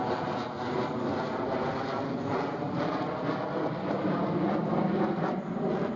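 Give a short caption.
Loud, steady jet noise from an F-35A's single Pratt & Whitney F135 turbofan engine as the fighter flies its demonstration at a distance.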